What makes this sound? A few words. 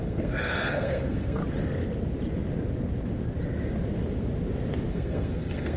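river water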